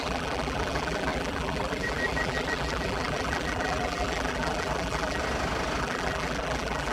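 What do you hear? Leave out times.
Steady low rumble of car engines idling at a closed level crossing, with a constant hum and no change in level.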